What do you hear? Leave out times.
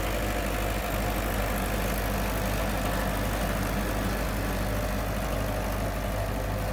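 Farmtrac 6055 Powermax tractor's diesel engine running steadily under load while it pulls and powers a super seeder working through crop stubble.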